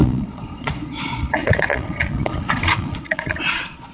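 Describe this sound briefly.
Handling noise and scattered knocks as a phone camera is carried against clothing while climbing into a car.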